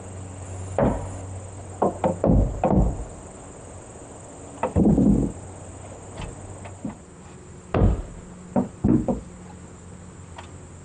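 Hammer blows on wood as batten trim is nailed onto board siding: scattered, irregular strikes, some in quick pairs. A steady high-pitched insect drone runs underneath.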